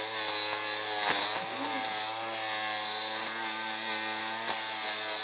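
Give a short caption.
Cordless angle grinder running with a homemade disc of compressed toilet paper, grinding a soft paste; the motor's whine wavers in pitch as the disc is pressed into the work.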